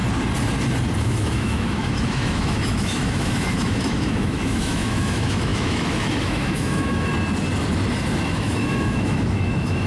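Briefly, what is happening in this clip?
Double-stacked container cars of a long intermodal freight train rolling past close by: a loud, steady rumble of steel wheels on rail.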